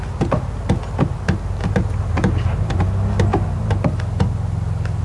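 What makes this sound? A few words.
clicks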